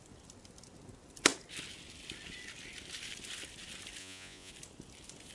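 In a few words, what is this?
aluminium foil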